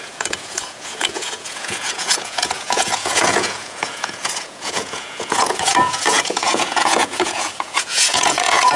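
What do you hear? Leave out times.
Hands working a wiring connector and its rubber grommet in a fuel pump access cover, with rubbing, scraping and light clicks and knocks.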